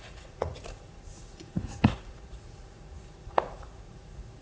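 Four short knocks and clicks of a circuit board and hand tools being handled on a cutting mat, the loudest about two seconds in.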